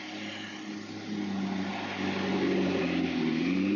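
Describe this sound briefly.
McLaren MP4-12C's twin-turbo V8 pulling away at low speed, the revs rising and falling repeatedly in short accelerations.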